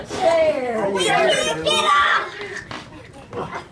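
Children's voices shouting and squealing during rowdy play, several at once, with high yells about a second or two in; quieter near the end.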